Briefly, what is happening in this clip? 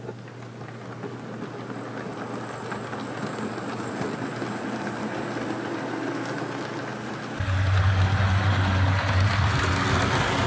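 HO scale model train running on the track: a diesel locomotive pulling boxcars.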